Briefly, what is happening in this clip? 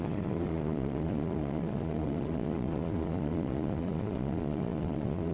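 Cabin noise of an Embraer E170 in flight, heard at a window seat by the wing: a loud, steady rush of its CF34 turbofan engines and airflow, with a constant engine hum underneath.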